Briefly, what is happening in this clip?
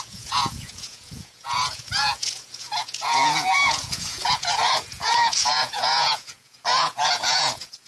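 A flock of domestic geese honking.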